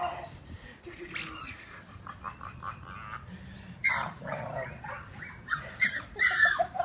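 An eight-week-old Australian Shepherd puppy making short, high-pitched vocal sounds while it plays tug with a toy, most of them in the second half.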